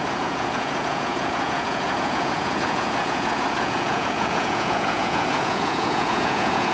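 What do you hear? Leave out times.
Mahindra Arjun Novo combine harvester's diesel engine and threshing machinery running steadily under load while it cuts and threshes the crop.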